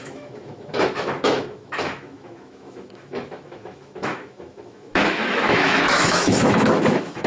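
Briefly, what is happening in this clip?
Candlepins on a string pinsetter clattering as they are knocked down and hauled back up on their strings over pulleys.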